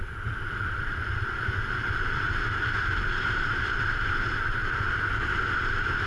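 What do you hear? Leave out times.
Skis sliding and scraping over hard-packed snow on a downhill run, with wind rumbling on the microphone.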